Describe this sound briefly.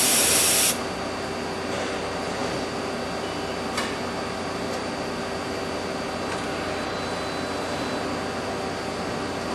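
Compressed air hissing on a CNC surface grinder over its steady running hum.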